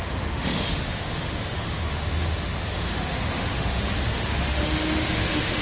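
Steady street traffic noise with a heavy low rumble.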